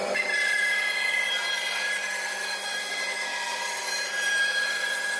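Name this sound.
band saw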